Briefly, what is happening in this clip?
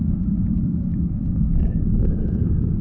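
Steady low rumble of a car driving, heard from inside the cabin: engine and road noise.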